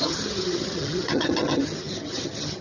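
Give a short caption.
Steel spatula scraping and clanking against a wok as noodles are tossed and stir-fried, over steady sizzling. The strokes come in quick irregular runs.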